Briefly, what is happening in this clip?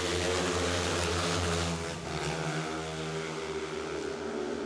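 Speedway motorcycles' 500 cc single-cylinder methanol engines at full throttle in a race.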